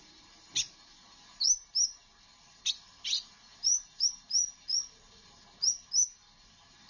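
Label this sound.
sunbird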